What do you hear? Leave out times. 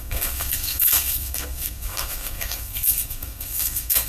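Irregular light clicks and rustles of small paper scraps being handled and dropped into the plastic tipper body of a Bruder MAN TGA toy dump truck, with a few louder knocks now and then.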